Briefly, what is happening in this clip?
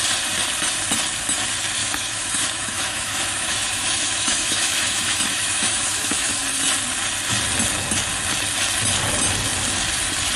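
Stir-frying in a miniature wok: sliced winged beans, chicken and chillies sizzling in hot oil.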